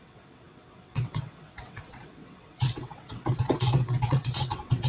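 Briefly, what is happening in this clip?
Typing on a computer keyboard in four quick spurts of keystrokes.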